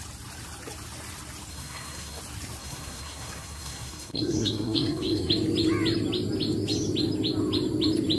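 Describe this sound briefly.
Hands swishing in a shallow pool of still water, washing freshly picked mushrooms: faint splashing over a low, steady background.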